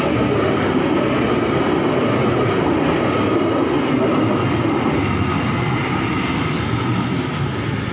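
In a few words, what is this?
train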